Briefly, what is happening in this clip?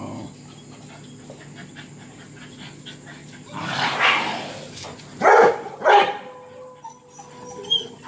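Confined dogs barking in a string of sharp barks.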